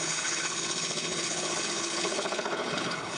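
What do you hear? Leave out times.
Wood lathe spinning a resin-and-hardwood-block bowl blank while a hand-held turning tool cuts its bottom to make the chuck recess: a continuous scraping hiss of cutting.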